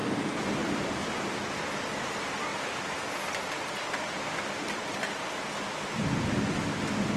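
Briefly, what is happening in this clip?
Thunderstorm: a steady hiss of heavy rain.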